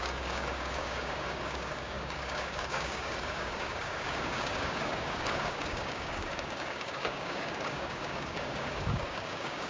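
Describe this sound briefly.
Steady rain falling, an even hiss.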